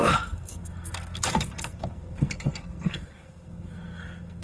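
Car keys jangling amid scattered clicks and knocks as someone climbs into the driver's seat, with a louder rustle right at the start.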